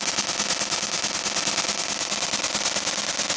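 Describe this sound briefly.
Mini half-bridge solid-state Tesla coil sparking into the air from a wire breakout point: a steady buzz made of rapid, evenly spaced snaps, set by the interrupter's moderate pulse rate.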